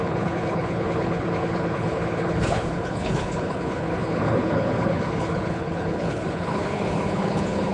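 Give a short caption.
Scania single-decker bus with a Wright Solar body heard from inside the passenger saloon while running: steady engine and drivetrain noise with a whining tone whose pitch shifts a couple of times, and a few short knocks and rattles from the bodywork.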